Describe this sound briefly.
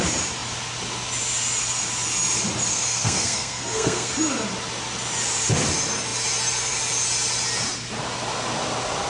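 Metal fabrication shop background noise.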